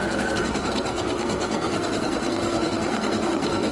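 Baby Lock Flourish embroidery machine stitching lettering onto linen: the needle runs at a fast, even rhythm of rapid ticks.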